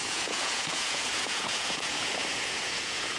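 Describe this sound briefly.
Granular lawn fertilizer (Scotts Turf Builder UltraFeed) pouring from its bag into a broadcast spreader's plastic hopper: a steady hiss of granules pattering.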